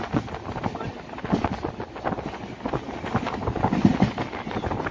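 Passenger express train running along the line, heard from aboard: wheels clattering over the rails amid steady running noise, with irregular knocks.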